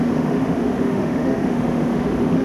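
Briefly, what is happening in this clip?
Steady low mechanical hum with a constant low pitch, unchanging throughout.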